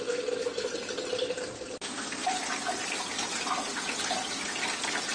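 Photographic fixer running from a tank tap into a one-liter plastic beaker, with a steady pitched note as it fills; about one and a half seconds in this changes abruptly to the fixer being poured from the beaker into a plastic tray, splashing.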